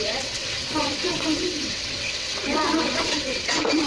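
Fresh bamboo shoots being shredded by hand with pronged scraping combs over a metal bowl, giving a steady rasping hiss. A single sharp clink comes near the end.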